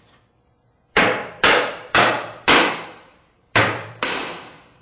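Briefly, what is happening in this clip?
Mallet knocking doweled cabinet panels together: about twenty sharp knocks in quick groups of two to five, each ringing out briefly.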